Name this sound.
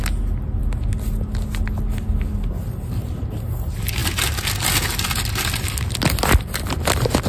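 plastic bag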